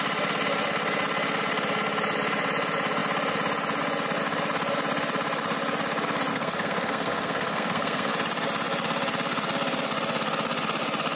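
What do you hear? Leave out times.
Walk-behind power tiller's single-cylinder diesel engine running steadily under load while it tills the soil.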